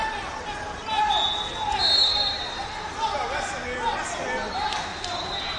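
Wrestling shoes squeaking again and again on the mats, mixed with voices around the hall. A high steady tone sounds twice, each for about a second.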